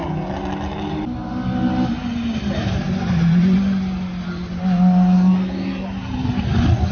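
Rally car engine running hard as the car passes close by on a wet track, its engine note shifting up and down in pitch several times, with tyre and spray noise from the wet tarmac.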